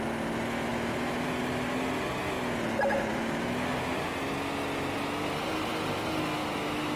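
Steady hum of a small RC car's electric motor, its pitch drifting slightly up and down as the car drives, with a short faint chirp about two and a half seconds in.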